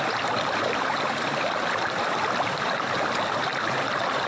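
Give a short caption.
Shallow rocky stream running over stones and around boulders: a steady rush and babble of flowing water.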